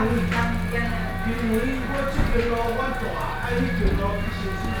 福山寺, 三星鄉天山村 - In the temple
A group of people chatting, Funeral, Rainy Day, Small village, Traffic Sound, Birdsong
Sony PCM D50+ Soundman OKM II